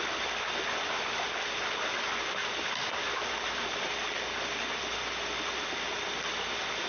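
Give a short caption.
Water jets pouring from a PVC pipe into a shrimp-culture tank: a steady splashing patter like rain, with people wading through the water.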